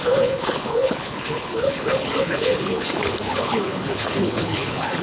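Infant macaque whimpering: a thin, wavering, high call that wobbles around one pitch and fades out near the end, with a few soft clicks of movement on dry leaves.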